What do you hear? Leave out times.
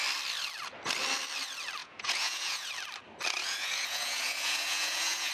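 Cordless power driver running in four bursts, the last one longest, its motor whine sweeping in pitch as it spins out bolts on the automatic transmission's exposed valve body.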